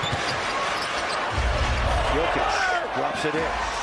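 Basketball bouncing on the hardwood court amid steady arena crowd noise, with a few knocks early on and the crowd swelling in the middle.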